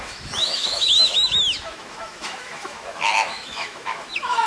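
A flock of flamingos calling with goose-like honks, a quick run of short arching calls about a second in and more calls later.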